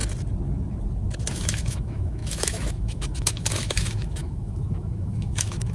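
Dry scraping and rustling from hands-on work, in a series of short scrapes spread over a few seconds, over a low steady rumble.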